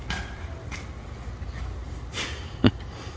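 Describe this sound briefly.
Steady low outdoor rumble.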